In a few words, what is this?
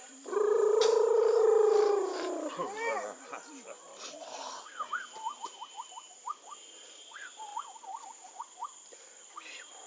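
chanting voice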